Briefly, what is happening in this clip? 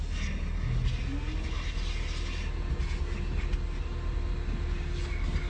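Coin-operated car-wash vacuum running, its nozzle sucking at a car seat.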